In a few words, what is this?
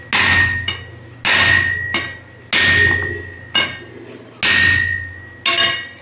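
forging hammer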